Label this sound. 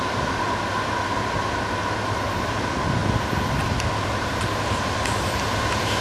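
diesel locomotive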